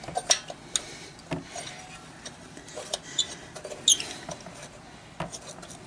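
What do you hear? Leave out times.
Irregular light metal clicks and scrapes as the thin metal dust shield is worked off the crankshaft nose by hand.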